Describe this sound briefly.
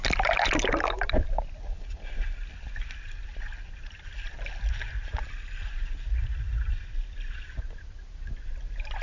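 Water sloshing and splashing close to a camera held at the surface of a waterfall pool.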